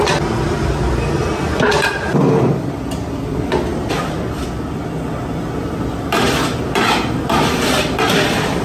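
Metal dish scooping cooked rice out of a large aluminium cooking pot, scraping and knocking against the pot in irregular clanks, with a busier run of knocks in the last third.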